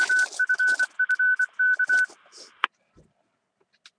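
A 220 MHz amateur radio repeater sending its Morse code identification: a steady high beeping tone keyed in dots and dashes for about two seconds, with a brief click near the three-second mark.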